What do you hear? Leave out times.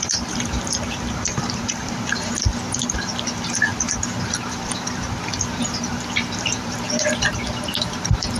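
Gray tabby cat eating wet trout and tuna paté from a bowl.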